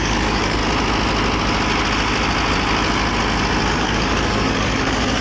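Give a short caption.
Massey Ferguson 385 tractor's diesel engine running steadily.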